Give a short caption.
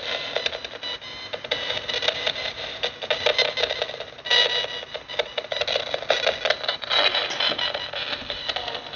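Nanocom Coffin Edition spirit radio sweeping through radio stations, giving rapid choppy bursts of static and clipped broadcast fragments. It is very staticky throughout.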